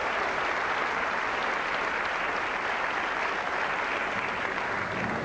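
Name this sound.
applause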